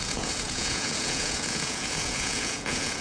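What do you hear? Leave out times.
Flux-core wire welder (Titanium 125) arc crackling steadily as a bead is run along a crack in a rotary cutter's steel deck.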